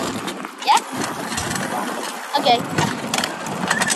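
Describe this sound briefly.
A young girl's short, high-pitched voice sounds without clear words.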